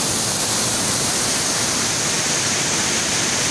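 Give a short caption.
Water of Chulia Falls on the Chambal River cascading down through narrow rock channels.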